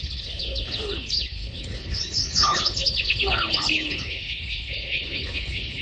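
Songbirds singing, with rapid trilled phrases that grow busiest and loudest about halfway through, and a few lower gliding calls among them.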